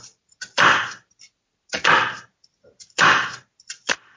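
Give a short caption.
Chef's knife slicing down through a peeled onion onto a wooden cutting board, making the vertical dicing cuts.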